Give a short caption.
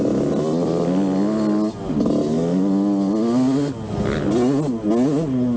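Yamaha YZ125 two-stroke engine revving as the dirt bike is ridden. The note climbs and falls repeatedly as the throttle is worked and gears change.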